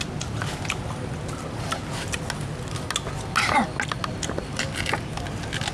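Close mouth sounds of people eating green banana dipped in chili salt: scattered wet chewing and lip-smacking clicks, with a louder short mouth noise falling in pitch a little past halfway, followed by a sharp click.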